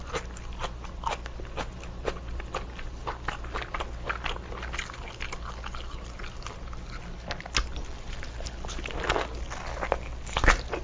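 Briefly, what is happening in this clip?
Close-miked biting and chewing of baked slab bacon.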